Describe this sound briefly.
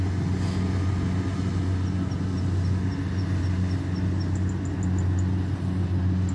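Kubota DC70 combine harvester's diesel engine running at steady working speed as it cuts ripe rice: a constant low drone.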